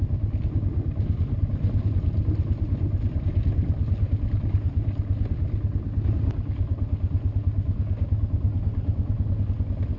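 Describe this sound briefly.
Off-road vehicle engine running steadily at low trail speed.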